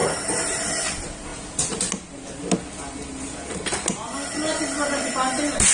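A Predator Mahameru full-CNC bullpup PCP air rifle fires a single shot near the end, a sharp crack that is the loudest sound here. A couple of faint clicks come before it.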